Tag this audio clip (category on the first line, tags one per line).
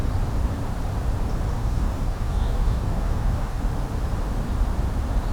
Soundscapes > Nature
raspberry-pi
phenological-recording
field-recording
alice-holt-forest
weather-data
artistic-intervention
natural-soundscape
Dendrophone
data-to-sound
modified-soundscape
nature
sound-installation
soundscape